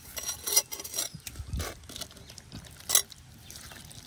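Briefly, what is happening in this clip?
Clinks and scrapes of something being handled against a clay cooking pot of chicken, a handful of sharp knocks.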